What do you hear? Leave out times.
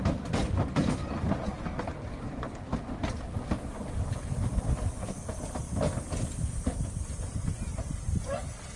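1917 Kerr Stuart 2 ft gauge steam locomotive moving slowly, with repeated clanks and wheel clicks over the rails.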